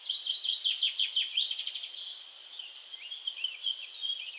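A small bird singing a fast run of short falling notes, then a quieter, sparser phrase, over a steady high insect drone.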